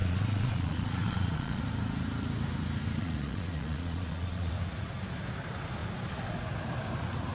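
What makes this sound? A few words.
vehicle engine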